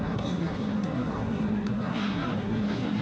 대한민국 서울특별시 서초구 서초동 서운로 178 - Seocho Elementary School
Seocho Elementary School, kids playing soccer